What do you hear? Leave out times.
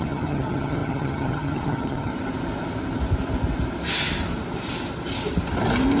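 Front-loading garbage truck with a Curotto Can arm running at idle while its hydraulics work the arm to lift and tip recycling carts, with sharp knocks and bangs of the plastic carts against the can several times.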